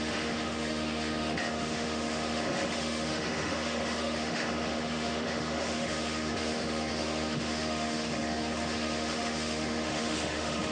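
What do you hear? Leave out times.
Motorboat engine running steadily at cruising speed, with the rush of water spray and wind noise.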